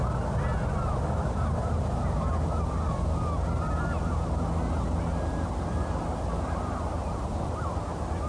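Low, steady rumble of a passing train's Class 37 diesel locomotives, slowly fading as the train draws away. Many short bird calls sound over it throughout.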